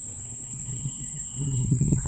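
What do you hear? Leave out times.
Insects buzzing in a steady, high-pitched drone.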